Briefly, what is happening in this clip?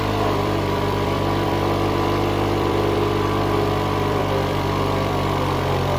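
Honda Rancher TRX420 ATV's single-cylinder engine revving up and held at high revs in a burnout, rear tyres spinning on pavement with a loud hiss.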